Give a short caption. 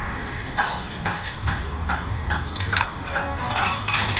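Metal spoons and ladles clinking against a bowl and small stainless steel pots as a bowl of curry noodles is assembled.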